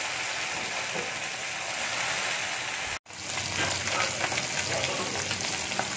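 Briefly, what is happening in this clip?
Phasa fish frying in hot oil in an aluminium wok, a steady sizzle.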